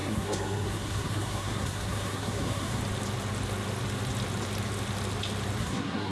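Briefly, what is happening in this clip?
Steady kitchen noise: an even hiss with a low, constant hum beneath it and a few faint ticks, unbroken throughout.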